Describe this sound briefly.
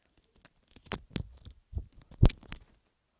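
Handling noise close to the microphone: a run of clicks, knocks and rustling.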